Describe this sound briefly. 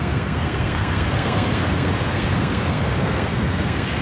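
Distant ocean surf: a steady wash of breaking waves with a low rumble underneath.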